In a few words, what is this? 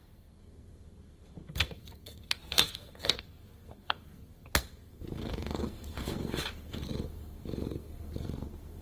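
cat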